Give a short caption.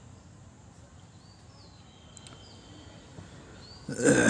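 Outdoor background with faint bird chirps coming and going.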